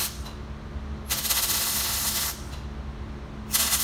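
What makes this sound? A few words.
MIG welder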